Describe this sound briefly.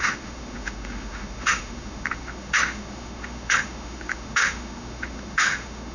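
Wooden matches struck again and again on a matchbox's striking strip.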